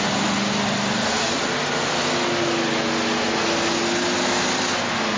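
Engine of a military Land Rover working hard as it ploughs through deep muddy water, over a steady rushing hiss of splashing water and mud. The engine holds a steady note, with the splashing strongest through the middle, and its pitch drops at the very end.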